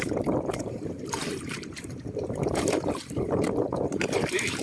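Wind buffeting the microphone over water sloshing against the hull of a small outrigger boat, a steady rushing noise.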